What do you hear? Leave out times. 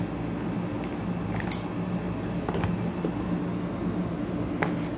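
Steady low machine hum in a small room, with scattered light clicks and taps as a multimeter and a small bridge rectifier are handled and set down on the bench.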